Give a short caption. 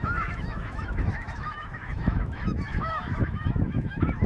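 A large flock of snow geese calling overhead: many short, high calls overlapping in a continuous chorus, with wind rumbling on the microphone underneath.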